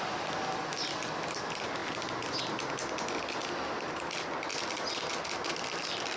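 A small foil seasoning sachet crinkling and clicking as it is shaken and squeezed to empty chili powder onto a plate: a faint scatter of quick, irregular ticks.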